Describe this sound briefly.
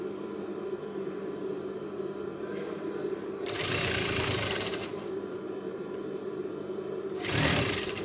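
Industrial sewing machine sewing lace trim onto a garment edge.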